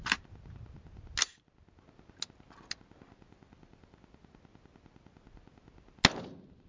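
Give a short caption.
Smith & Wesson M&P15 AR-15 rifle: a few sharp metal clacks as it is handled.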